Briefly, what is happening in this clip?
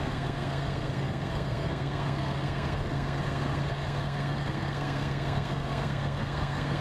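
BMW K1300R motorcycle's inline-four engine running at steady cruising revs under way, its note holding nearly level, with wind and road noise over it.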